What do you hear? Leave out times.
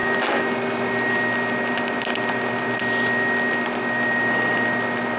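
Light handling noises from a plastic Casio G-Shock watch case and a small precision screwdriver.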